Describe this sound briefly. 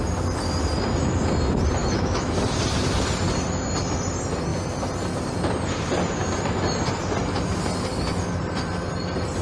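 GO Transit bilevel passenger train rolling past over the station trackwork: a steady rumble of wheels on rail with thin, wavering high-pitched wheel squeal that comes and goes, and a few sharp knocks.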